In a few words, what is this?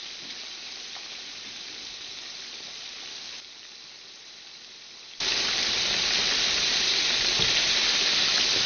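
deep frying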